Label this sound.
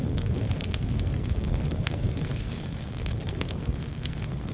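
rumble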